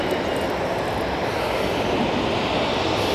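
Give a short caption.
Aircraft engine noise: a loud, steady rushing sound.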